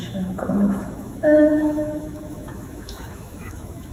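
A woman's short hums and murmurs. The longest is held at a steady pitch for about a second.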